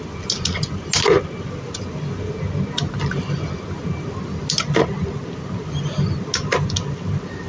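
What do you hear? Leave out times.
Small knife cutting through a bar of dry soap, with sharp crisp cracks and clicks as the blade bites and flakes break off. They come irregularly, singly or in quick pairs.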